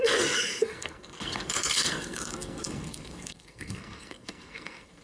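Close-miked biting and chewing of a forkful of battered, sauced meat. The mouth sounds are loudest in the first two and a half seconds, then continue as softer chewing.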